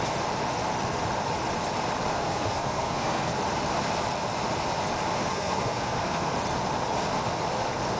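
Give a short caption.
Steady road, tyre and engine noise inside a car's cabin while it cruises at an even speed, with no change in pitch or level.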